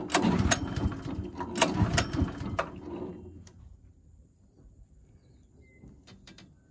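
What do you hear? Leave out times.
Small Briggs & Stratton petrol engine on a garden chipper being pull-started: about seven quick pulls of the recoil cord, each spinning the engine over with a rapid chuffing without it catching.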